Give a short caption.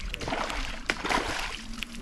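Kayak paddle working the water.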